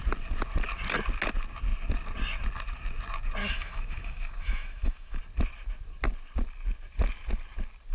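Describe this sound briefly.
Running footsteps on dry dirt, heard from a camera mounted on a paintball marker, with a steady low rumble of wind and handling noise and sharp knocks and clatter of gear throughout.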